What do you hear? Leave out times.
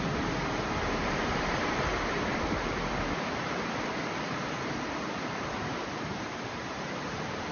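Torrential tropical rain pouring down on paving and roofs in a steady, loud rush, with runoff splashing off the roof edge.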